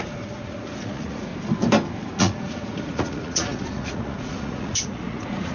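Metal utensil knocking against a metal batter bowl and cast-iron mini castella molds: scattered sharp clinks, the loudest about one and a half seconds in, over a steady low hum.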